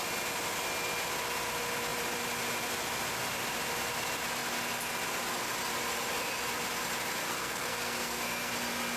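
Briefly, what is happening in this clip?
Techclean dry ice production machine running with its hydraulic pump motor on: a steady mechanical hum and hiss with a few held tones, unchanging throughout.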